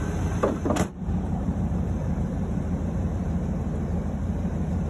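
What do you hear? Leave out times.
1998 Chevrolet Silverado pickup's engine idling steadily.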